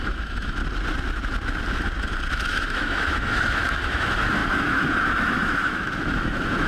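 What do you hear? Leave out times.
High-mountain wind blasting across the camera's microphone: a loud, continuous rushing that swells and eases a little in gusts.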